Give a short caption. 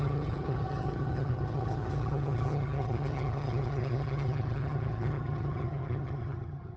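Freight train of railway tank cars rolling past with the rumble and clatter of steel wheels on rail.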